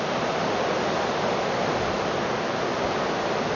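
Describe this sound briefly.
Ocean surf rushing steadily as a hurricane swell builds.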